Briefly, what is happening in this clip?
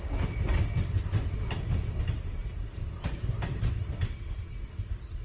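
Passenger coach wheels clattering over the rails as the tail of the train moves away.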